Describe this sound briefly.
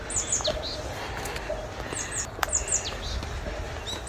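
Small songbirds chirping in short, high, quickly falling notes, a few at a time and scattered throughout, over a steady low rumble.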